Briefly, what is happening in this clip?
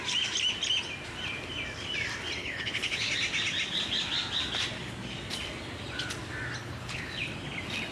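Birds chirping and singing.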